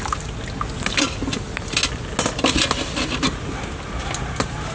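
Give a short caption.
Water sloshing and splashing in a large aluminium pot as pieces of scalded cow nose are moved and handled in it, with scattered light clicks and knocks.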